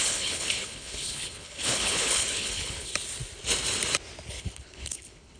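Dry kindling twigs rustling and crackling as they are handled and piled, in long stretches, then a few small sharp clicks in the last two seconds.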